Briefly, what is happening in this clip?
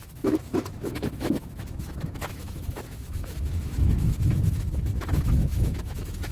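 Push broom sweeping sand across block paving, irregular brushing and scraping strokes.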